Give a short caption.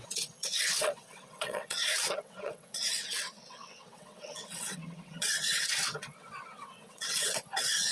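Metal spatula scraping through nearly cooked rice in a metal kadhai, turning it over in a series of short strokes with quiet gaps between them.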